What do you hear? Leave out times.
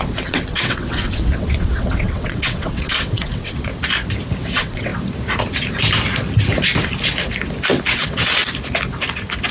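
Cats chewing and crunching small dried anchovies: faint, irregular crunches with a louder bite now and then.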